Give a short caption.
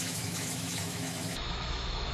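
Water running steadily from a bathroom sink tap into the basin.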